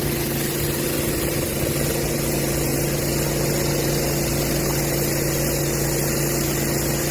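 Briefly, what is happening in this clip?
Pressure washer engine running steadily under load, with the hiss of high-pressure water from a rotary surface cleaner being worked over a rubber wet pour surface.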